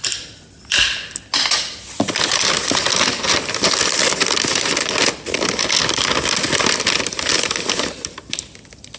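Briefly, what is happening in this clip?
Wrapping paper crinkling and rustling as hands fold and press it around a box, in irregular crackles and sharp clicks.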